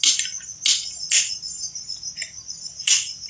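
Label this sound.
insects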